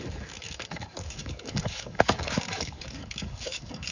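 Handling noise from a phone being passed down and moved about in the hand: rustling and scraping against the microphone, with a sharp knock about two seconds in.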